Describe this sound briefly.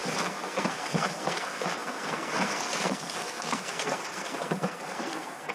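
River current rushing past a moving canoe, with water lapping and splashing against the hull in many small irregular slaps.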